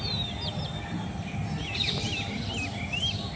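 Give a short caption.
A chorus of small birds chirping and twittering in the trees: many short, quick calls sweeping up and down, overlapping one another, over a low steady hum of outdoor background noise.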